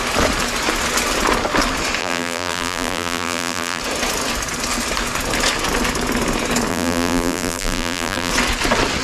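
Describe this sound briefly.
Mountain bike rolling down a dirt singletrack: tyres on dirt and roots with a steady rumble, and the bike's chain and frame rattling and knocking over bumps.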